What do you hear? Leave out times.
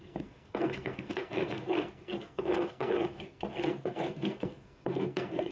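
Stiff dish brush scrubbing over an old painted wooden window frame in quick, irregular rasping strokes with short pauses, knocking off loose, flaking paint chips.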